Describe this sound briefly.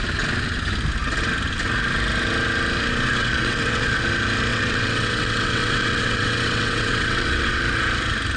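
ATV engine running along a trail at varying throttle.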